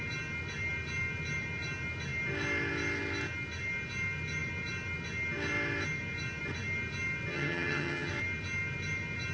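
Train horn sounding three blasts, long, short, long, over the steady rumble of a passing train.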